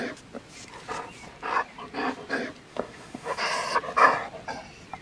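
Large dog panting hard, in quick breaths about two a second, with a couple of heavier, longer breaths late on.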